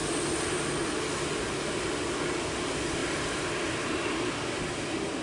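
Boeing 747-8 freighter's four GEnx turbofans running while the jet taxis, a steady rush of jet engine noise.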